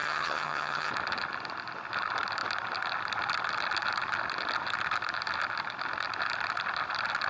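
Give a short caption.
Motorcycle riding at speed on a track, heard from a camera mounted on the bike: wind rush over the microphone with the engine running underneath.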